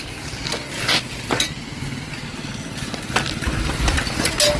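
Scattered footstep scuffs and crackles on dry dirt and grass, a few sharp ticks among them, with a low rumble coming in a little after halfway.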